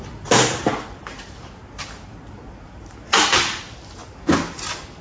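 Small pieces of scrap metal tossed into sorting bins, landing with sharp clanks that ring briefly: four clatters, one of them doubled, and a light tick in between.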